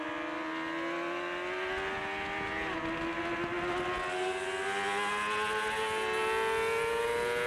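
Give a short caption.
Onboard sound of a Kawasaki ZXR400's high-revving inline-four engine at racing speed. The revs climb and drop in several long sweeps as the bike accelerates out of corners and shuts off for the next one.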